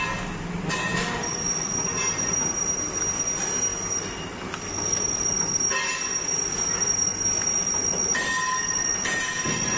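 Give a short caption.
A high-speed paper dona (bowl) making machine running continuously, its press die working through foil-laminated paper with a steady metallic clatter and hiss.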